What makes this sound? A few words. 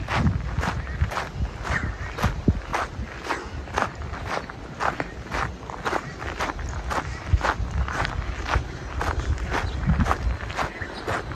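footsteps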